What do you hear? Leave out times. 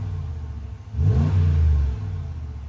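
2019 Ram 1500 Sport's 5.7-litre Hemi V8 idling.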